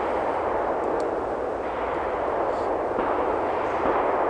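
Steady, even rushing noise with no distinct event in it, such as a shot or a release.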